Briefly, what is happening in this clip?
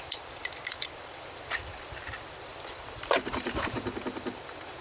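Hands handling gear on a wooden table.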